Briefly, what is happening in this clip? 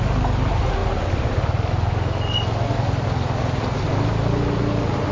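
Torrential rain pouring onto a street, a steady loud rushing, with the low rumble of a motorcycle engine underneath.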